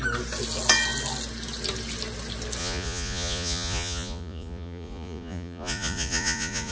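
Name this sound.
water tap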